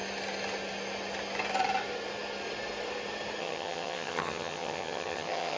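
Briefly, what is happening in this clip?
Hamilton Beach Bowl Rest electric hand mixer whipping egg whites in a bowl. A few light handling clicks.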